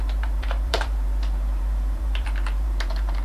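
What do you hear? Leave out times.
Typing on a computer keyboard: a run of irregular key clicks as commands are typed into a command prompt, over a steady low hum.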